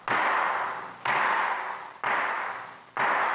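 Flamenco shoes striking a wooden floor, marking time in threes with flat-foot stamps (golpe) and heel strikes (tacón). There are four sharp strikes about a second apart, each ringing on in the room.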